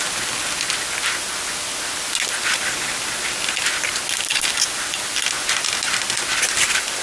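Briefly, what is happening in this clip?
Scattered small clicks, taps and short scrapes of a screwdriver driving screws into a laptop's plastic bottom cover.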